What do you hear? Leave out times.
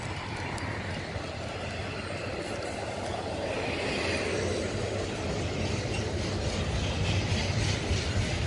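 Double-stack intermodal container cars rolling past on the rails: a steady rumble of wheels on track, with high wheel squeals coming and going.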